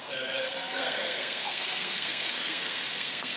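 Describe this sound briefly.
Table tennis ball clicking off paddles and table in a quick rally, a run of sharp ticks.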